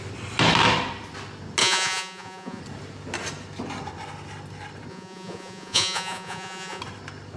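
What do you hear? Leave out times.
A metal spoon scraping and tapping inside a stainless steel pan, scooping thick porridge out into glasses.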